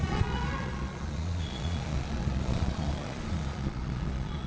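Boeing 787-8 airliner's jet engines running at taxi power, heard as a loud, steady low rumble.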